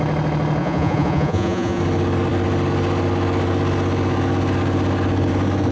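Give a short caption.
Tractor diesel engine running hard under load as it pulls the weight sled.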